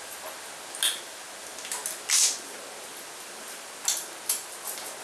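Eating sounds: chewing with about five scattered wet mouth clicks and smacks, the loudest about two seconds in.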